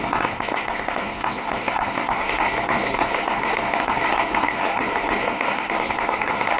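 Audience applauding, with one person's loud, sharp claps standing out over the wider applause at a steady pace of about four claps a second.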